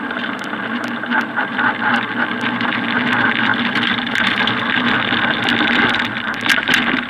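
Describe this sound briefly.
PIK-20B glider rolling out after touchdown: its wheel rumbles over the ground and the airframe rattles, with many sharp knocks from bumps.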